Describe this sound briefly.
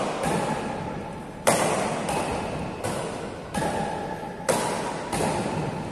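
Badminton rackets striking a shuttlecock in a rally.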